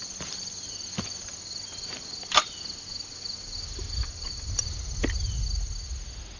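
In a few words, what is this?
insects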